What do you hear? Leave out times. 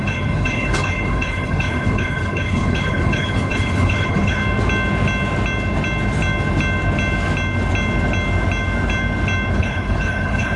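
Coal hopper cars of a freight train rolling past with a steady rumble, and a steady high-pitched whine that holds at one pitch over it.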